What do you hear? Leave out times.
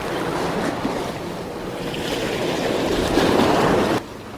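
Ocean surf washing against jetty rocks, with wind on the microphone.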